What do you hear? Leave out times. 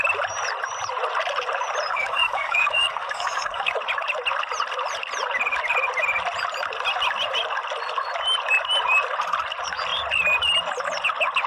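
Many short, high bird chirps and whistles scattered over a steady hiss of running water.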